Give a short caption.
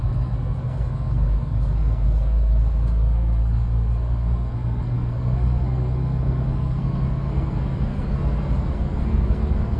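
Midland Red BMMO D9 double-decker bus's diesel engine running under way, heard on board, with its low note shifting in pitch a few times as the bus drives along.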